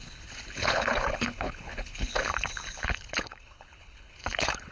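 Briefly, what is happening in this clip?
Water sloshing and splashing around a camera at the surface and under water.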